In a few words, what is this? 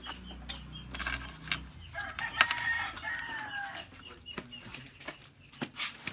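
rooster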